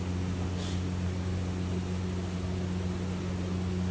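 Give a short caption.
Steady low machine hum of commercial kitchen equipment, unchanging throughout, with a few faint clicks and knocks from the work.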